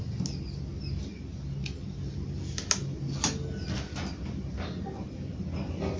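Light clicks and taps of small tools and wires being handled on a workbench, the sharpest about two and a half seconds in, with faint short high chirps and a low steady hum in the background.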